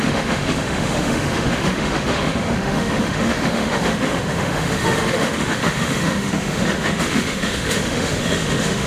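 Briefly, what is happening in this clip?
CSX freight train cars rolling past at speed: a loud, steady rumble with repeated clicks from the wheels.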